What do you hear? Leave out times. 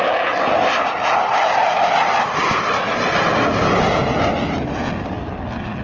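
A CF-18 Hornet's twin General Electric F404 afterburning turbofans passing low.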